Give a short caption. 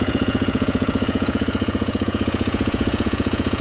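Dirt bike engine running under way, its revs rising and falling a few times as the throttle is worked.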